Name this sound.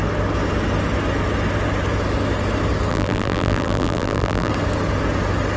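background ambience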